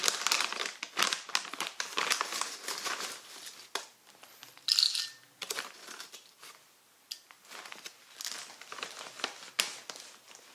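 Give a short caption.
A plastic bag of dried gardenia fruits crinkling as it is handled and opened, with the dried pods rattling and clicking as they are tipped into a small glass bowl.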